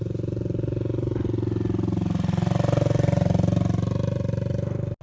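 Small motorbike engine running close by, steady with a short dip and recovery in pitch about two and a half seconds in, cut off abruptly near the end.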